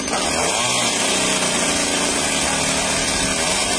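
Two-stroke engine of a Stihl MS 194 T C top-handle chainsaw revving up just under a second in and holding at full throttle, cutting into the tree trunk.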